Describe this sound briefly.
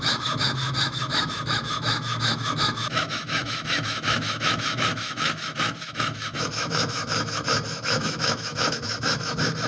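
Jeweler's saw blade cutting through thin metal sheet in quick, steady back-and-forth strokes, piercing out the background of an engraved design.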